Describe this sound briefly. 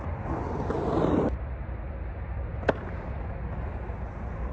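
Skateboard with hard 92A urethane wheels rolling over concrete park surfaces.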